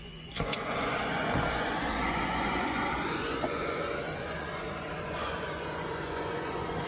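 Handheld gas torch lit with two quick clicks, then burning with a steady hiss as its flame heats a copper fitting for soldering. Another sharp click comes near the end.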